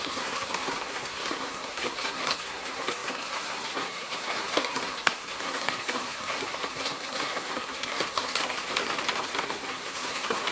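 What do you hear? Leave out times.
Steady thunderstorm rain falling.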